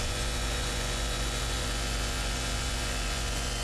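A steady low electrical hum, with faint hiss, holding at an even level with no other events.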